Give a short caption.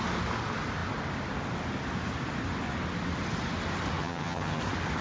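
Road traffic: cars driving past one after another with a steady wash of tyre and engine noise that swells and fades.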